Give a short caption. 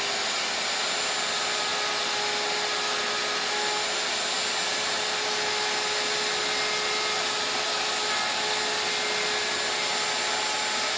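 Electric router running steadily at full speed while cutting a drawer board: a constant high whine over the hiss of the bit in the wood.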